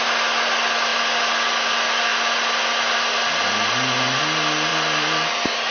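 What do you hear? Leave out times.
A Skil 1600-watt heat gun blowing steadily, aimed at a brake-disc bolt to soften its Loctite threadlocker.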